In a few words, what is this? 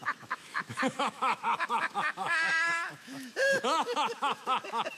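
laughter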